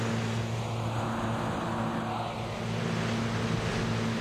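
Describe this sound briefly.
New York City subway train moving along a station platform: a steady, loud rumble of wheels on rail with a constant low hum.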